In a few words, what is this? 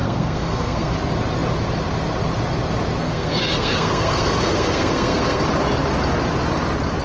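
bus engine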